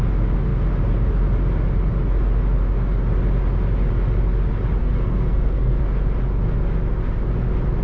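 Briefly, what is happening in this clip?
Inside the cabin of an Opel Corsa C with a 1.0-litre three-cylinder petrol engine cruising flat out at about 160 km/h. The engine drones steadily near 5000 rpm, mixed with wind and road noise.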